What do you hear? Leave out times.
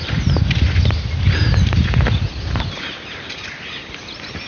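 Outdoor ambience while walking, with a low rumble, soft footstep ticks and faint bird chirps.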